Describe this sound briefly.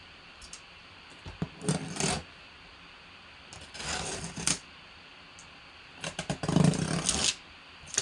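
Folding pocket knife slitting the plastic wrap and seam of a shrink-wrapped cardboard box: three short scraping, tearing strokes.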